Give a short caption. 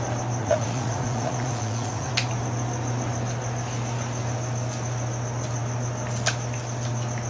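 Paper card being peeled off a sticky Cricut cutting mat and handled.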